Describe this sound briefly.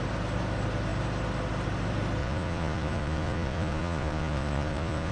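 Farm tractor engine running steadily, driving a carriage sawmill through its PTO shaft.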